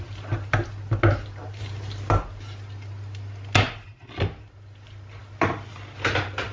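Wooden spoon knocking and scraping against a stainless steel pot and a skillet while sauce is spooned onto pasta: a dozen irregular knocks, the sharpest clack about three and a half seconds in. A steady low hum runs underneath.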